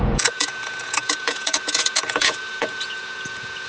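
About a dozen light, irregular clicks and knocks of hard objects being handled, mostly in the first three seconds, with the loudest near the middle. A faint steady tone runs underneath.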